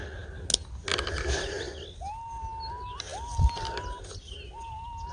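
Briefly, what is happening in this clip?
Minelab CTX 3030 metal detector signalling over a buried target still in the dig hole.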